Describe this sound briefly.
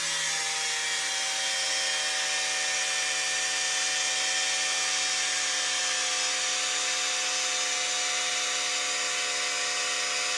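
Electric angle grinder with a buffing wheel running steadily with a high whine.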